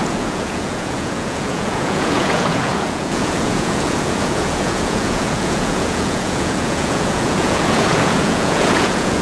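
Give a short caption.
Small birds chirping in quick repeated phrases.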